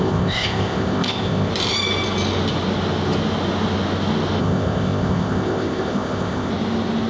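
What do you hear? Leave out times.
CAT 320C excavator's six-cylinder diesel engine and hydraulics running steadily with a low hum.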